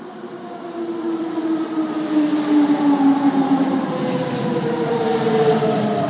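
Toei 5300 series electric train pulling into the station and braking: its traction motor whine falls steadily in pitch as it slows, over the rumble of wheels on rails. It grows louder about a second in as the cars come alongside.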